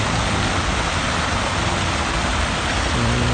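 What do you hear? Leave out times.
Spray fountain in a pond splashing steadily, its falling water hissing on the surface like heavy rain.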